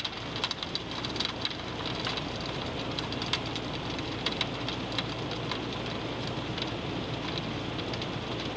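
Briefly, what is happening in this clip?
Crystal potash being drawn out by a Vibrafloor vibrating silo-reclaimer floor.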